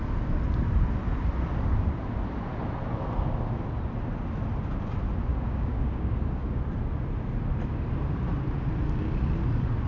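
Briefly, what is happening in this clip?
Street traffic ambience: steady road noise from cars on a city street.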